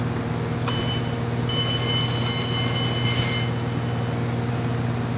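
Small altar bells (sanctus bells) ringing: a brief ring about a second in, then a louder ring lasting about two seconds. A sharp click comes just before.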